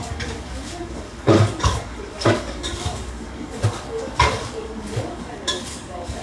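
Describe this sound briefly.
Plates and cutlery clinking and knocking as food is served up from the air fryer.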